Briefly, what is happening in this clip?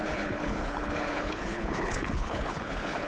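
Specialized Levo e-bike's mid-drive motor whining steadily under pedal assist, its pitch wavering slightly, over the crunch and rattle of tyres on a stony trail.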